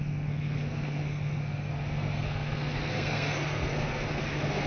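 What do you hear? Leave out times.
Motorboat engine running with a steady low hum.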